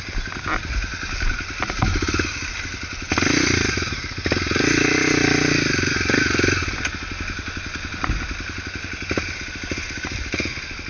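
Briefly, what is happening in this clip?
Dirt bike engine running, mostly at a steady low idle.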